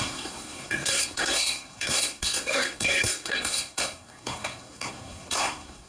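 Steel spoon knocking and scraping against a small aluminium pot as cooked mutton is scooped out into a kadai, a quick run of clinks about a second in, then a ladle stirring the meat in the kadai with a few more knocks near the end.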